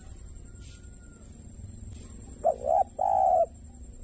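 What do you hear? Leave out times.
Spotted dove cooing, about eight phrases of two to four coos each.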